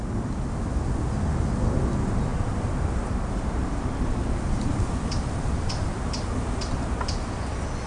Brightling Down, East Sussex - Blackcap, Willow Warbler
Tascam DR-05 internal mic with wind muff.
Robertsbridge, UK, 16 April 2017